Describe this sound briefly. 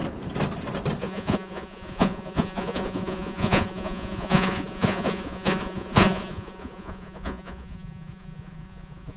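Heavy earthmoving machinery at work: dense runs of metallic clanks and knocks over a steady low engine drone.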